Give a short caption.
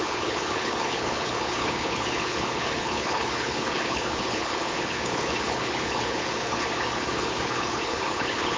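Steady trickle of water and hum of an aquarium's filter pump running.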